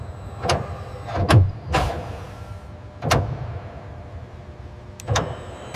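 A series of about six short mechanical clunks and whirs, each with a low thud, from the actuators driving the aircraft's tail control surfaces during a load test. Just before the end, a steady hiss cuts in suddenly.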